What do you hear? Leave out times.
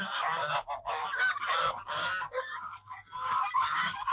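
Geese honking and cackling as a flock, in bursts with short gaps.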